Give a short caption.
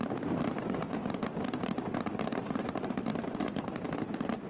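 Aerial firework shells bursting in a starmine finale.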